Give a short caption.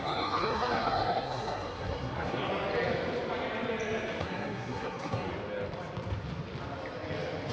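Chatter of several voices echoing in a large sports hall, with balls bouncing on the hard floor now and then.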